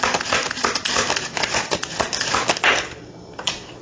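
Tarot cards being shuffled and handled, a rapid run of sharp card clicks and flicks for about three seconds, ending in a swish, then much quieter.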